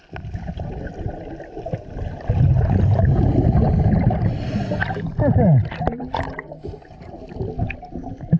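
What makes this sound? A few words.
scuba bubbles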